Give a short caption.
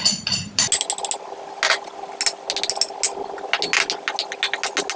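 A few clinks of a ceramic bowl against a stainless steel bowl as flour is tipped in.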